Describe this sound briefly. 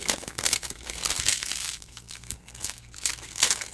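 Foil trading-card pack wrappers crinkling and tearing in a run of irregular rustling bursts as packs are ripped open by hand.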